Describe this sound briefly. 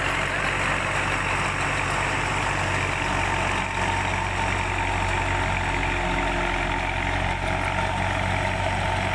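Belarus tractor's diesel engine running steadily under load as it drives a wheat thresher, the engine and the turning thresher making one continuous mechanical drone.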